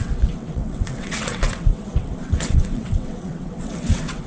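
Knife making small cuts through a walleye's flesh along the rib cage, with brief rustles of the newspaper under the fish a few times and scattered soft low knocks from handling on the counter.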